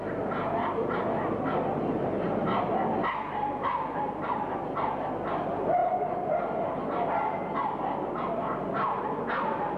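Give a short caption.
Staffordshire Bull Terriers barking and yapping again and again over the steady chatter of a crowd.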